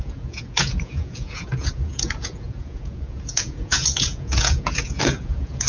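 Handling noise from unboxing vinyl records: irregular light clicks and taps as record jackets and packaging are moved about, a few sharper taps coming later on.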